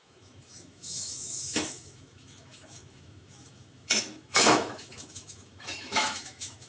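A handful of white sesame seeds poured into a hot aluminium kadai with a short hiss, followed by a few sharp metallic clinks and knocks as a metal pan gripper takes hold of the kadai.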